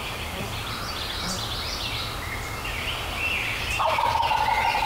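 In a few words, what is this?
turkey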